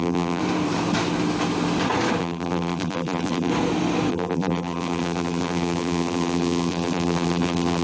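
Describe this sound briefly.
Diesel engines of JCB 3DX backhoe loaders running steadily under load.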